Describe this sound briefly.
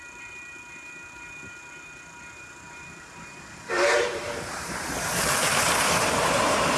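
Level crossing bells ringing.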